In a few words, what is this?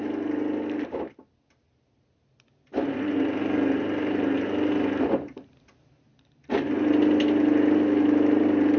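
garage door opener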